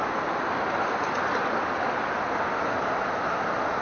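Steady rushing of river rapids, water pouring over and between rocks.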